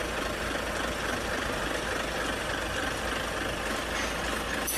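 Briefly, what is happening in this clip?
A steady vehicle engine running.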